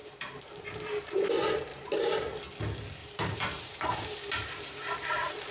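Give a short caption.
Cabbage patties frying faintly in a cast-iron pan, with a slotted spatula scraping and knocking against the pan as the patties are turned over.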